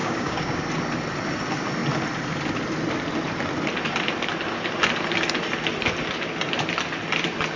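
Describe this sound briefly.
Model train running on layout track: a faint steady running noise.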